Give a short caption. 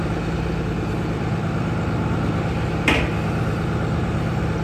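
A bucket truck's engine idling steadily.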